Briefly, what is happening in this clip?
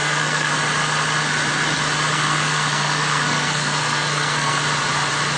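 Countertop blender motor running steadily, blending a thin pizza-dough batter.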